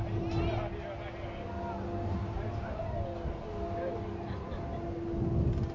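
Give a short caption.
Spinning balloon-gondola amusement ride in motion: a steady machine hum from the ride that fades in and out as it turns, over a low rush of wind and motion noise, with a few knocks from the gondola.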